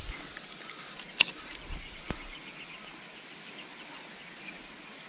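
A cast with a spinning rod and reel: a few low handling bumps, then one sharp click about a second in, typical of the reel's bail snapping shut as the lure lands. Faint insect and bird sounds from the pond-side vegetation fill the background.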